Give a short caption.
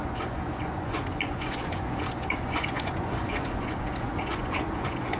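A person biting into and chewing a mouthful of a crispy panko-breaded fish sandwich, with many small clicks of mouth sounds over a steady low hum.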